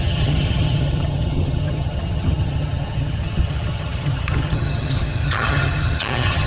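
A fishing rod swishing through the air on a cast, twice in quick succession about five seconds in, over a steady low rumble.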